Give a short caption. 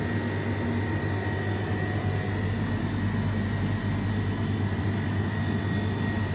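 Steady machine hum with a constant whine, the kind a kitchen fan or air conditioner makes.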